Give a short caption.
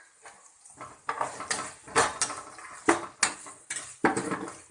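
Steel spoon scraping and knocking against a non-stick pan while stirring chopped onion and tomato frying in oil.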